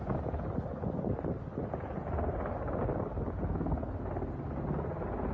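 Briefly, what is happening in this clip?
Steady low rumbling noise, with wind buffeting the microphone.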